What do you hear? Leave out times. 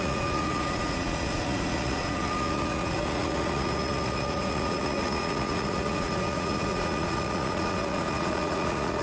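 Steady engine and airflow noise inside a small aircraft's cabin in flight, a continuous drone with several steady tones and no change in power.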